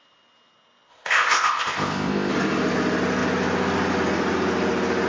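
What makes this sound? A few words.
motorcycle engine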